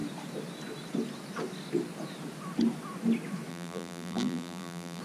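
Water lapping against a small boat's hull in short, irregular slaps, with two sharp clicks, one a little past two and a half seconds in and one nearly four and a half seconds in.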